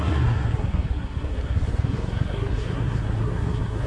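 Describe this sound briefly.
Motor scooter engine running while riding, with wind rushing on the microphone.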